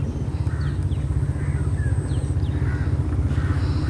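Crows cawing repeatedly, about one call a second, over a steady low engine rumble, with a few brief high bird chirps.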